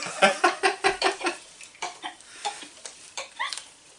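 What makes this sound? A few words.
laughter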